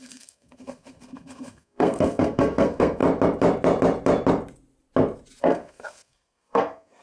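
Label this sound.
knocking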